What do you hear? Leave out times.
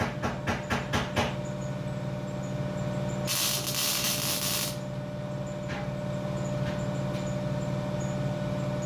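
MIG welder laying tack welds in short runs of rapid crackling and spitting. Three hissing blasts of compressed air from a hand-held blow gun come between the runs, and a steady hum sits underneath throughout.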